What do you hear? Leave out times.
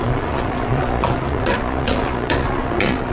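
Slotted spatula stirring and mashing soft aubergine in a non-stick frying pan, with irregular taps and knocks against the pan and scraping. A steady hum and faint high whine run underneath.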